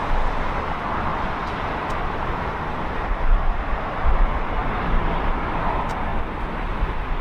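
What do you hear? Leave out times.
Boeing 787 Dreamliner's jet engines as the airliner lands and rolls out on the runway.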